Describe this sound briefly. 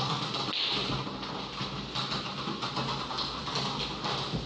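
A soccer ball dribbled with bare feet on a tiled floor.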